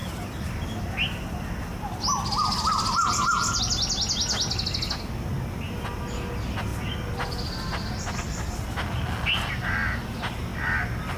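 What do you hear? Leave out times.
Female Asian koel calling.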